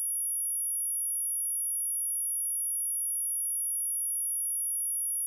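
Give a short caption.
A pure 10,307 Hz sine-wave test tone: a single steady, very high-pitched whistle at constant level, played to test a speaker or shake dust and water out of it.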